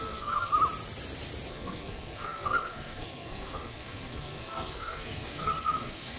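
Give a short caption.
Birds calling, with short chirping notes repeated one after another, over a steady high-pitched insect drone.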